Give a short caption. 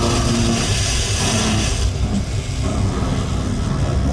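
Rotary carving tool spinning a sintered diamond bit at about four to six thousand RPM, grinding wet fire agate under light pressure.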